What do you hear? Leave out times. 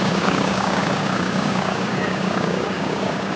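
Douglas C-47 Dakota's twin Pratt & Whitney R-1830 Twin Wasp radial engines running with propellers turning, a steady low drone on the ground that slowly gets quieter as the aircraft moves away.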